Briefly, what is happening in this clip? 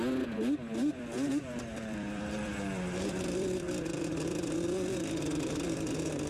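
ATV engine heard from on board while riding through sand.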